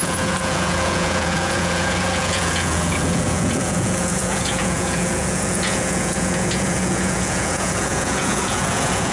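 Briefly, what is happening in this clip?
An engine running steadily at a low, even speed.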